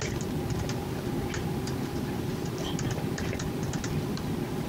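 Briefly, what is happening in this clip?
Fingers typing on an HP laptop keyboard: faint, irregular key clicks.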